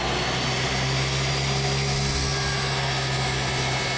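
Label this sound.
chop saw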